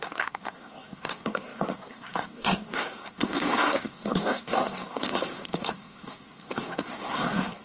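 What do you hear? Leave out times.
Butter slime being poked and squeezed in a small plastic pot, making scattered sticky clicks and pops.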